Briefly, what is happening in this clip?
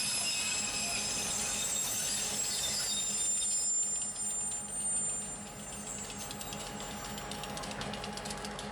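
EMD SW1001 switcher locomotive's eight-cylinder diesel engine running steadily at low speed as it crosses a steel truss bridge with gondola cars.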